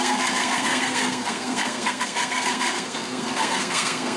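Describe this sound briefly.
Carnival kiddie motorcycle ride turning: a steady mechanical hum with rapid clicking and rattling.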